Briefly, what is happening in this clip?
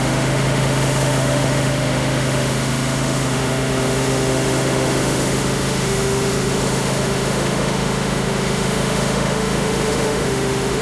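Gas pressure washer with a 9 hp Honda engine running steadily under load while its wand blasts a jet of water onto concrete, the engine drone over the hiss of the spray.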